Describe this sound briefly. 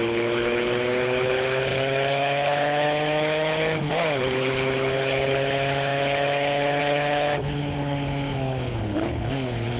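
Race car engine at high revs, heard onboard, climbing steadily in pitch through long pulls with sudden drops at gear changes.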